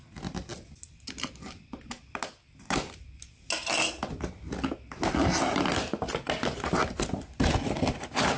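A cardboard toy box being opened by hand: the lid and flaps scraping, rubbing and rustling, with small clicks. It gets louder and busier about halfway through.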